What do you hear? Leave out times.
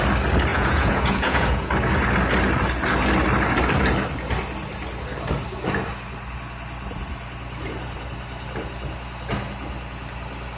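Rear-loader garbage truck's diesel engine running as a wheeled cart is tipped and emptied into the hopper.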